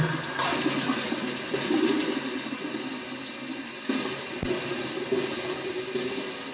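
Water running into a bathroom sink, splashing unevenly as hands work under it, with one sharp click about four and a half seconds in.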